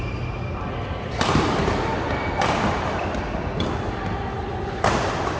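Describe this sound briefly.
Badminton rackets striking a shuttlecock in a doubles rally, each hit sharp and echoing in a large hall: about five hits.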